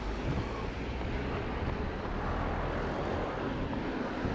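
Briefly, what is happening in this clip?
Steady wind rumble on the microphone mixed with road traffic noise.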